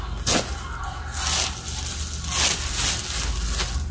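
Clothes being handled: a studded leather vest and a knit cardigan rustle and swish as they are moved, with a sharper brush about half a second in and a few softer swishes after.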